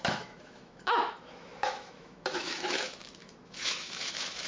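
Hexagonal metal tin being handled and opened, with a few sharp clinks of the lid against the body. In the second half, a plastic bag is lifted out of it and crinkles.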